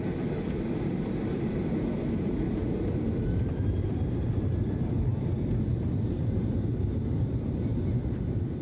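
Boeing 737-800's CFM56-7B turbofan engines running at takeoff thrust during the takeoff roll, heard from inside the cabin over the wing: a loud, steady rumble that swells slightly midway.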